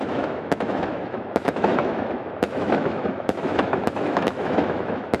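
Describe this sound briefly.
Fireworks crackling and popping.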